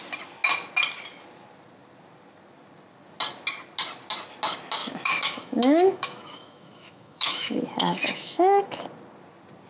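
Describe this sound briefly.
Metal kitchen utensils clinking and tapping against dishes and a frying pan: a few sharp clinks.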